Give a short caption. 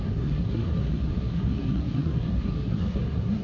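Steady cabin drone of an airliner in flight: jet engine and airflow noise, deep and even, with a faint steady hum running through it.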